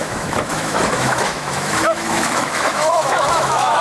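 Nissan Xterra's 4.0-litre V6 engine running as the SUV crawls up a muddy trail, with scattered clicks from the ground under the tyres. People's voices call out, loudest in the last second.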